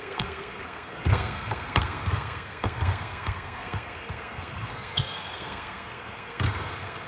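Basketball thudding repeatedly on a hardwood gym floor, each bounce echoing through the hall, with the ball coming back from a rebound to the shooter. A few short, high squeaks of sneakers on the court come through between the bounces.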